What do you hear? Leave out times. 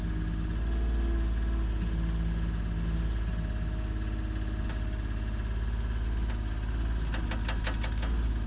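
Volvo EC25 mini excavator's diesel engine running steadily under hydraulic load while digging a trench, its note shifting a little as the arm and bucket move. Sharp clicks and clanks come now and then.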